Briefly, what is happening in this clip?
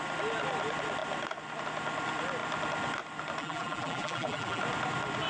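Busy street noise with voices and a fast, continuous rattling rhythm.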